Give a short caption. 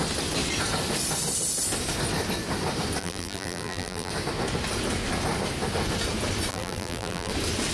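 Double-stack container train's loaded well cars rolling past at close range: a steady rumble with the wheels clicking over the rail joints.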